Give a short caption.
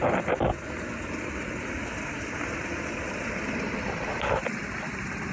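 Steady hum of a pool filter pump running.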